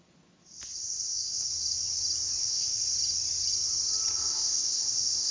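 Steady, high-pitched outdoor insect chorus of crickets, coming in about a second in, over a low steady hum.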